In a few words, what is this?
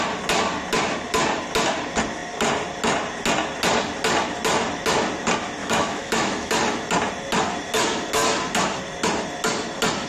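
power hammer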